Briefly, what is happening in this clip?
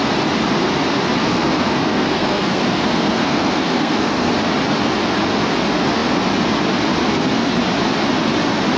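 A steady, even rushing noise that holds at one level without change.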